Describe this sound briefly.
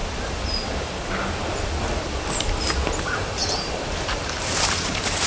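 Rural outdoor ambience with scattered short, high bird chirps.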